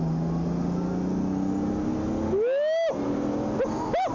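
Turbocharged Toyota Supra engine swapped into a VAZ-2104, heard from inside the cabin at full throttle, its note climbing steadily. About two and a half seconds in, a loud rising wail cuts over the engine, and a few shorter loud wails follow near the end.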